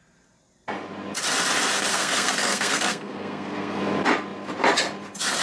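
MIG welding on a mild-steel square-tube frame: the arc's steady crackling hiss, starting about half a second in and running in several stretches with short breaks between them.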